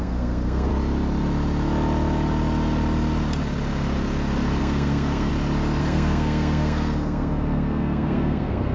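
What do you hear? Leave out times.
Segway Snarler AT6 L ATV's 570 cc single-cylinder four-stroke engine running at a steady pace while the ATV is ridden.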